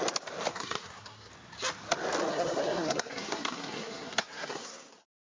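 Skateboard rolling on concrete, a rumble of the urethane wheels that swells twice, with a few sharp clacks of the board. It fades out to silence about five seconds in.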